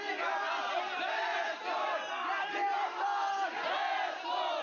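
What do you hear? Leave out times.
A crowd of protesters shouting together, many loud voices overlapping.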